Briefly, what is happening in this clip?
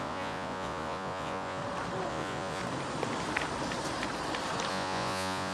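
Steady outdoor background noise with faint, distant voices of children and a few light clicks.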